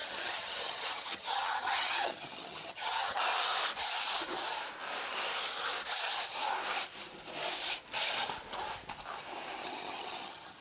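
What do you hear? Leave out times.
Drywall taping knife scraping and rubbing across a sheet waterproofing membrane on a foam shower pan in repeated strokes, pressing out trapped air bubbles. A single sharp knock a little before the midpoint is the loudest sound.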